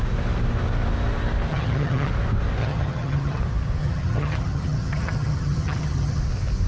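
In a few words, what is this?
wind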